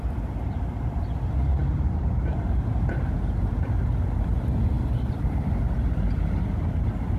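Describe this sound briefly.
City street traffic.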